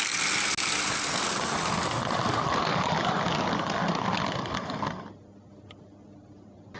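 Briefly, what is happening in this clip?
Vintage Märklin H0 model trains running on metal M-track: a loud, steady whirring and rattling of motors and wheels passing close, dotted with sharp clicks.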